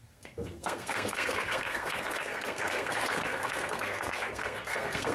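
Audience applauding: a few scattered claps, then full applause from about half a second in.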